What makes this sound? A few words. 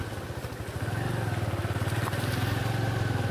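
vehicle engine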